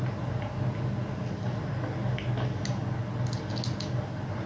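A screwdriver working the small steel screws of a 2.5cc model nitro engine's backplate, giving a few light metallic clicks around the middle, over a steady low hum.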